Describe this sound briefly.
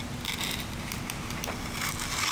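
Fillet knife slicing a pompano fillet off the backbone, with scattered crackling clicks and scrapes as the blade cuts through skin and flesh and rasps over the bones and the cutting board.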